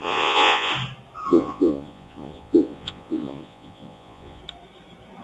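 A man breathing out long and close to the microphone, followed by a few faint short murmurs and two light clicks.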